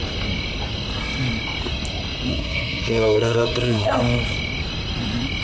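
Night ambience of crickets or other insects chirring steadily with short repeated chirps, and frogs croaking, with a louder run of croaks around three to four seconds in.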